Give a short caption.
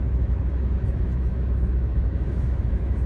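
Steady road noise of a moving car heard from inside the cabin: a deep, even rumble of tyres and engine with a hiss of wind above it.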